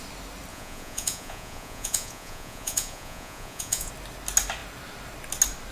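Computer mouse clicking: about a dozen faint, short clicks at an uneven pace, many in quick pairs, from clicking through a drop-down menu in design software.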